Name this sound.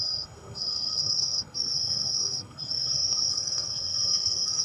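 insect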